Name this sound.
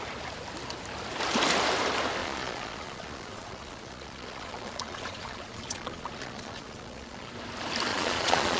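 waves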